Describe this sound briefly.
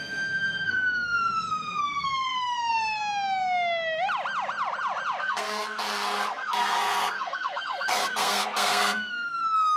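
Fire engine sirens switching between a slow rising-and-falling wail and a fast yelp.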